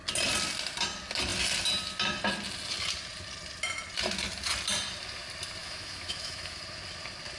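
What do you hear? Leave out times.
Langoustine heads and shells dropped into hot olive oil in a stainless steel pot.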